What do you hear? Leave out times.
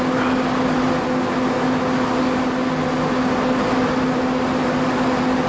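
Steady electrical hum with a few fixed tones from Southeastern Class 395 high-speed electric trains standing at the platform with their onboard equipment running.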